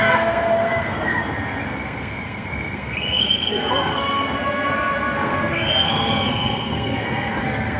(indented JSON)
{
  "title": "Mitte, Berlin, Germany - nachbarn buhen baergida aus",
  "date": "2016-09-26 21:13:00",
  "description": "von ca. 50 polizist/inn/en begleitet, werden ca. drei dutzend baergida demonstrant/inn/en von nachbar/inne/n ausgebuht. //neighbours booing at a few dozens of right-wing baergida-demonstrators.",
  "latitude": "52.54",
  "longitude": "13.38",
  "altitude": "42",
  "timezone": "Europe/Berlin"
}